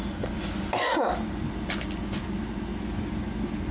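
A person coughs once, briefly, about a second in, over a steady low background hum.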